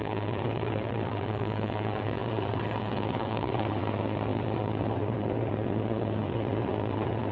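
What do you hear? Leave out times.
Helicopter hovering: a steady rotor and engine noise with a constant low hum.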